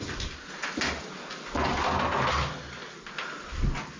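Scattered scuffs, rustles and light knocks of people moving about on foot, in three short clusters with quieter gaps between.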